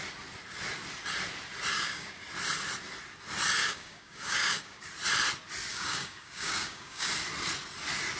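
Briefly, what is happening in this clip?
Many saites (handmade cardboard tubes packed with gunpowder) burning at once, a loud continuous hissing and fizzing as they spray sparks.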